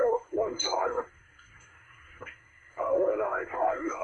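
Voices on a ham radio's single-sideband audio, thin and narrow-sounding, working through a contest exchange. They stop for about two seconds, with a single click in the pause, then start again near the end. A short high beep sounds about a second in.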